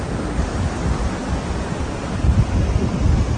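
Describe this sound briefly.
Steady rushing of a waterfall cascading down a granite rock face.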